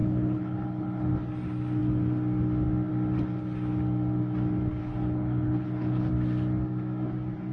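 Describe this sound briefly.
The motor of a wooden open boat running steadily under way, a constant even hum with a water and wind rush beneath it.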